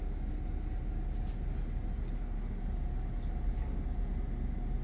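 Loud machinery aboard a boat running steadily: a constant low rumble with a faint steady hum above it.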